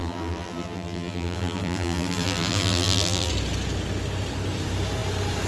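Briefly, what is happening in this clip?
Diesel semi trucks (a dump truck, a car carrier and a flatbed rig) passing one after another on a highway, with engine drone and tyre noise.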